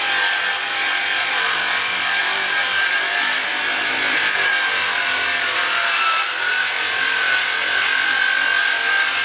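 Table saw cutting a strip of dark hardwood: a steady running noise with a whine that wavers and dips slightly about two-thirds of the way through as the blade takes the load.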